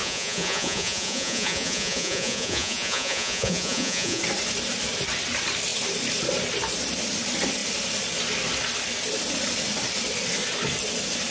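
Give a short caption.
Bathroom sink tap running steadily, with a few brief knocks and splashes.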